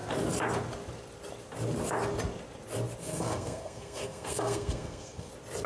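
Repeated scraping strokes on a carrot as it is peeled over a wooden cutting board, about five strokes at an even pace.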